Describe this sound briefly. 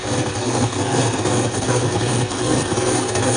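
Electric hand mixer running steadily, its twin beaters whipping instant coffee, sugar and hot water in a glass bowl into dalgona coffee foam.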